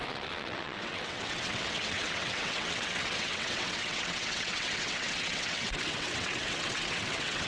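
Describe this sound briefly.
Heavy rain falling steadily, with water spilling from a downspout into a rain barrel.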